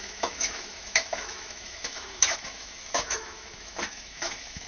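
A spatula stirring and scraping thick tomato gojju around a pan on the stove, in an irregular run of about nine strokes, over a soft sizzle of the mixture frying in oil.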